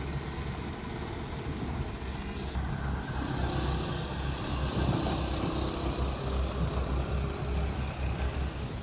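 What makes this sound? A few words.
tractor engine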